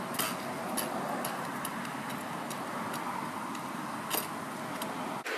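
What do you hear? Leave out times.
Kick scooter on asphalt: a steady low rolling noise with a few sharp clacks from the deck and wheels striking the pavement.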